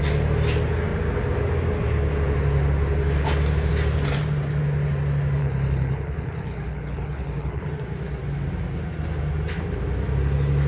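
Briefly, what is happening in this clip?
A city bus in motion, heard from inside the passenger cabin: a steady low engine and road rumble with a hum.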